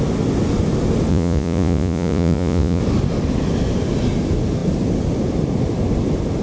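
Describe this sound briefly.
Caribbean surf breaking on a beach, a steady low wash of waves, with wind blowing on the microphone.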